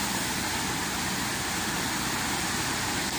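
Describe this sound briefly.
Massey Ferguson 398 tractor's diesel engine running steadily as it works the trailer's tipping hydraulics, with a steady hiss of oats and barley pouring out of the raised trailer onto a heap.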